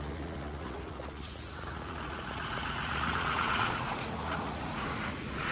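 Engines of trucks and other vehicles running in slow, jammed traffic: a steady low engine hum, with a rush of noise that swells from about one and a half seconds in and again near the end.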